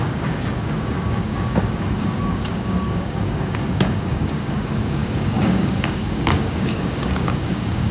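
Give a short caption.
Scattered sharp thuds and slaps of a freerunner's shoes landing on concrete and grass and his hands striking rails and walls, heard over outdoor background noise.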